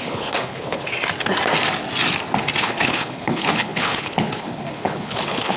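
Handling noise: irregular crinkling with scattered sharp clicks and ticks.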